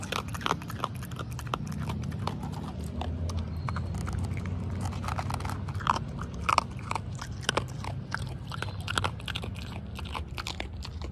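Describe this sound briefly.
A dog eating dry kibble from a stainless-steel bowl: irregular crisp crunches and clicks of chewing, with no let-up.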